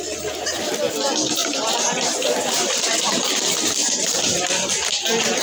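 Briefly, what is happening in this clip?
Crowd chatter: many voices talking at once with no single clear speaker.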